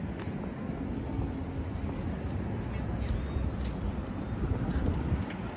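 Steady city street noise: traffic rumble with voices of passing pedestrians.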